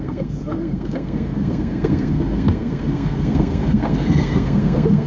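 Wind buffeting the microphone and lake chop slapping against a small fishing boat's hull. A few sharp knocks sound over it.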